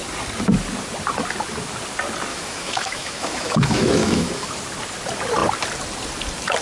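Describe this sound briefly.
Canoe being paddled on calm river water.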